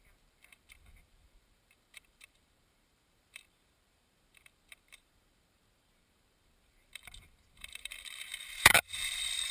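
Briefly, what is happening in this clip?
Zip-line trolley pulleys running along a steel cable. First a few small clicks of clip and carabiner gear.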